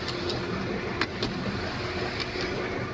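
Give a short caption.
Narrow-gauge electric tramcar running along its track: a steady hum that rises slightly in pitch, with scattered clicks of the wheels over the rail. Late on.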